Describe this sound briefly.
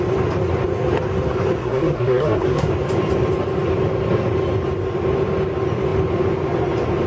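R188 subway train heard from inside the car while in motion: a steady rumble of wheels on rail under a constant-pitched hum and whine.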